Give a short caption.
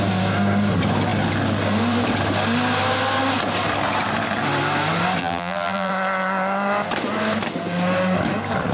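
Ford Escort WRC rally car's turbocharged four-cylinder engine revving hard through gear changes, its pitch rising and dropping again and again as the car is driven fast around a corner.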